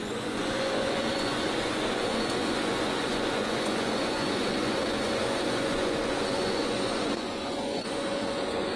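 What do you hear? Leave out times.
Amazon Basics 700 W bagless cylinder vacuum cleaner switched on with a click, its motor spinning up to a steady whine with rushing suction air while the floor brush works the carpet.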